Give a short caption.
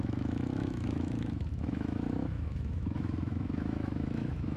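A Yamaha WR155R trail bike's single-cylinder four-stroke engine running under load, heard from on board.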